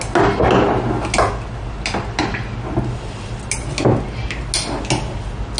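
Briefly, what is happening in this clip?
A wooden stick tapping and scraping against the glass of mason jars packed with roasted green peppers as trapped air is worked out, with the jars clinking against each other and the counter as they are handled.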